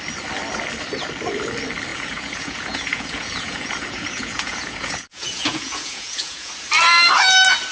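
A chicken gives one loud, short call, under a second long, about six and a half seconds in, over a faint background murmur.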